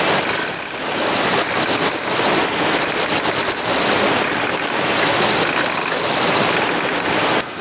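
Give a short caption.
Hand-cranked bamboo bird-scarer mechanism clattering, with rapid irregular wooden clicks and knocks as it turns.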